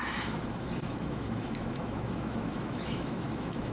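An oil pastel stick scribbled back and forth on paper: a faint, dry scratching, a little louder in the first half second.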